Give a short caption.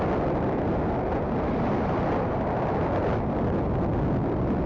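Loud, steady wind rush over the camera microphone of a paraglider in flight, the airflow buffeting the mic.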